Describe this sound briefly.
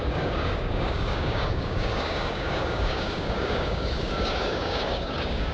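Boeing 757-200 jet airliner on approach.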